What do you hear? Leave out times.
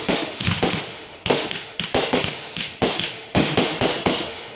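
Consumer aerial fireworks firing in rapid succession.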